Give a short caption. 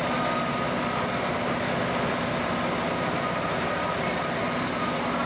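A tugboat's engine running steadily at speed, mixed with the rush of the churning wake behind it.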